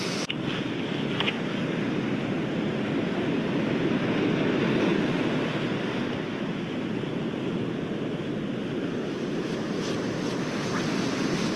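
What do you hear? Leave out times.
Ocean surf breaking and washing up the beach, rising and falling in slow surges, with wind buffeting the microphone.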